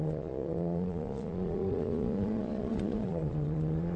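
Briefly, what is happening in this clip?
Car engine heard from inside the cabin, accelerating hard through the gears.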